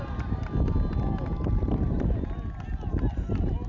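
Voices shouting and calling out across an outdoor soccer pitch during play, with a heavy low rumble of wind on the microphone and scattered light knocks.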